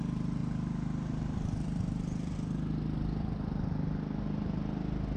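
An engine running steadily at a constant speed, an even drone with no change in pitch.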